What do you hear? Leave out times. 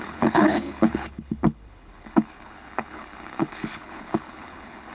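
Ghost box.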